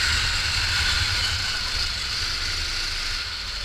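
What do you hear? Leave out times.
Go-kart engine running at racing speed, heard from the driver's seat, with the low rumble of wind and vibration on the microphone.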